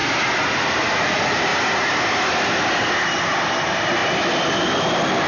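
Shockwave jet truck's three turbojet engines running with a loud, steady roar and a faint whine that rises slightly in pitch in the second half.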